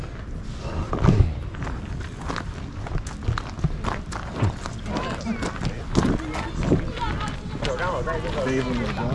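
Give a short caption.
Footsteps crunching on a gravel path, with the chatter of other people's voices in the background.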